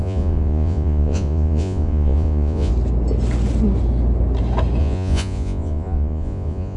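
Small clicks and clinks of utensils against dishes while eating, over a steady low hum, with one sharp click about five seconds in.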